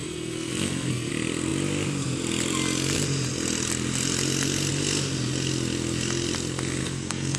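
Small engine of a youth four-wheeler (ATV) running at a fairly steady speed, its note wavering slightly as it rides along.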